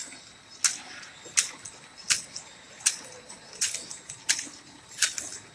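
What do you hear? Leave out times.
Automatic pillow packing machine wrapping candy.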